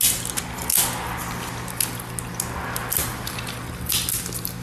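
Nut shells (fıstık) being cracked open by hand or teeth, several sharp cracks at irregular intervals, the loudest about half a second and about half a second in.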